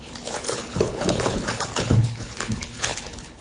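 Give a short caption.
Plastic snack wrappers crinkling and rustling as they are picked through and handled, with a few soft knocks.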